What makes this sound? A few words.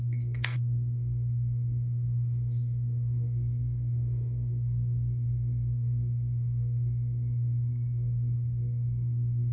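hum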